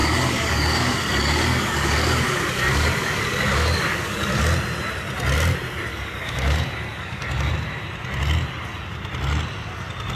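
Pulling tractor's engine running, a heavy low rumble that pulses about twice a second.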